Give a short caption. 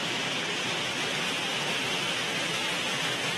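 Steady outdoor background hiss, even and featureless, brightest in the upper-middle range, with no distinct events.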